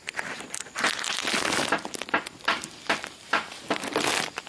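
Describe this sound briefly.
Plastic gloves and plastic wrapping crinkling as hands wipe a newborn piglet, with scattered sharp clicks and crackles.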